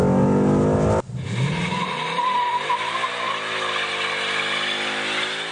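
Ford Mustang GT's 5.0-litre V8 revving hard with rising pitch. After an abrupt cut it runs at high revs through a burnout, with the rear tyres squealing partway through.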